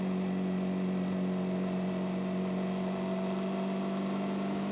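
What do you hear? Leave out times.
Suzuki GSX-S150's single-cylinder engine running through its stock exhaust while riding, the pitch climbing slowly as it gathers speed.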